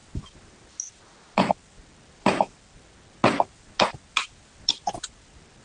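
Computer keyboard and mouse clicking: about eight short, sharp clicks, several in quick pairs, with near silence between them.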